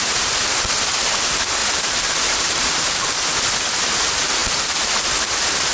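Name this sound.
rain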